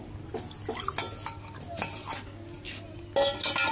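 Fresh milk poured from a steel bowl onto semolina in a steel kadhai, with soft splashes and light knocks, then a loud clatter of utensils against the steel pan a little after three seconds in as a wooden spoon starts stirring.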